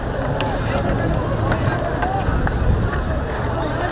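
Outdoor crowd of protesters: scattered distant shouting voices over a steady low rumble, with a sharp crack about half a second in.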